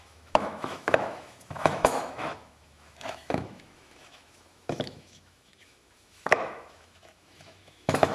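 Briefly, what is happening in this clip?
New wooden wagon brake blocks being handled and fitted: irregular wooden knocks as they are set down and tapped, with short scraping rubs in between.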